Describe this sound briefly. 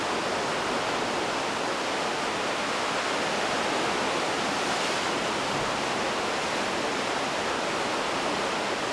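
Steady rushing wash of the sea surf at the foot of a sea cliff, even and unbroken throughout.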